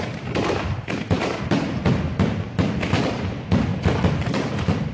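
Consumer aerial firework shells bursting in a rapid, continuous barrage, about three sharp bangs a second, in a fireworks finale.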